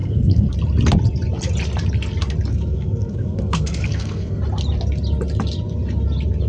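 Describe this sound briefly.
Sea water lapping and dripping against a pier and boat hull, with many irregular small ticks and splashes over a steady low rumble.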